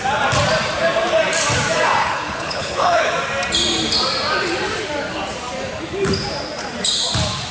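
Voices of players and spectators talking in a large, echoing gym, with a few basketball bounces on the wooden court.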